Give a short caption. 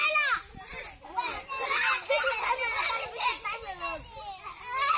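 A group of children shouting and calling out excitedly over one another.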